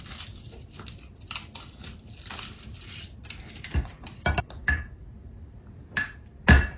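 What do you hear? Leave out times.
Foil wrapper of a Kinder Surprise egg crinkling and tearing as it is unwrapped.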